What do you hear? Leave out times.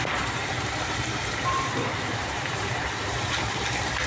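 Fish paste sizzling gently in a wok, a faint steady hiss, with a few light ticks as dried shrimp are tipped into the pan from a bowl.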